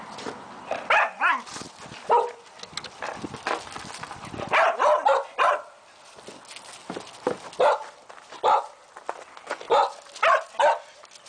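A dog barking during play, about a dozen sharp barks in clusters of one to four, with short pauses between the clusters.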